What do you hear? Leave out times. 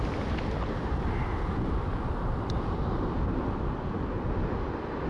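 Wind buffeting the microphone over the wash of surf on a beach.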